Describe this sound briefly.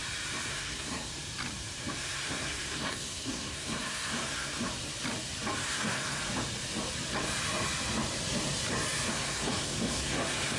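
Myanmar Railways YD-class 2-8-2 steam locomotive working a train past, its exhaust beats and steam hiss growing louder as it nears and passes.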